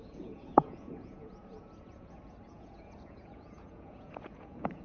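A single sharp knock about a second in, then two fainter knocks near the end, as a hard cricket ball is struck. Small birds chirp in quick repeated high notes in between.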